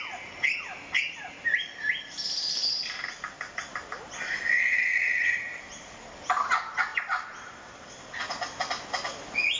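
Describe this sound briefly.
Bird-like chirps, whistled glides and fast rattling trills in irregular bursts, played through portable loudspeakers.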